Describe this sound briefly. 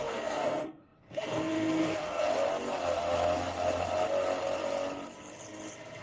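Small 775 DC motor of a lathe toolpost drill running at 18 volts while a 5 mm stub drill cuts a cross hole into mild steel tubing, drawing about 4 amps under the load.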